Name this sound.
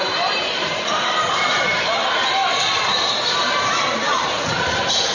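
buzzer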